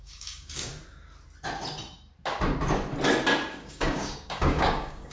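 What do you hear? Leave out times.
An apartment's front door being handled and shut.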